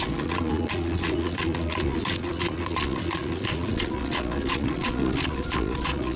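Disposable black pepper grinder being twisted by hand, its ratcheting top clicking about three times a second as it grinds peppercorns.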